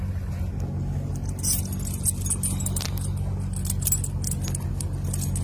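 Heavy rusty iron chain rattling, its links clinking and jangling in a run of sharp metallic clinks from about two seconds in. A steady low hum runs underneath and cuts off abruptly at the end.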